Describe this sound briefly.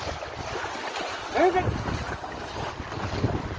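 Water buffalo and a loaded wooden cart wading and splashing through muddy field water, with wind buffeting the microphone. Short wavering vocal calls cut through.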